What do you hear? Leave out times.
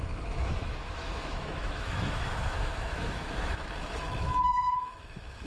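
Wind rushing over an action camera's microphone and tyre rumble from a bicycle ridden along a road.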